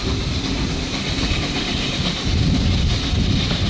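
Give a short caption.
Heritage railway passenger coaches running along the track, heard from an open carriage window.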